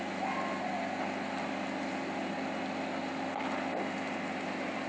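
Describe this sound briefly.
Large building fire heard from a distance: a steady din with a low hum, broken by a few sharp pops.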